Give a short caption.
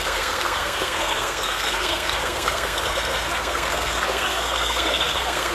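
Small waterfall cascading down a rock face: a steady, even rush and splash of falling water.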